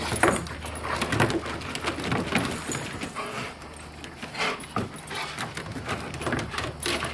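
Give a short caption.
Young dogs play-fighting on a wooden deck.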